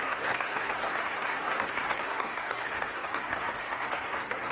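Audience applauding: dense, steady clapping that begins to thin near the end.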